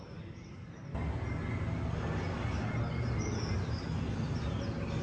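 Recorded birds chirping, played back by a bird-exhibit display. The recording comes on suddenly about half a second in, with many short, high chirps over a steady low rumble and hiss.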